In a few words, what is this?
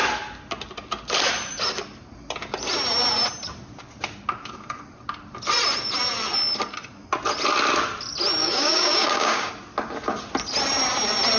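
power drill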